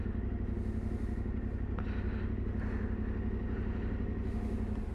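Yamaha Ténéré 700's parallel-twin engine running at a steady, unchanging pitch.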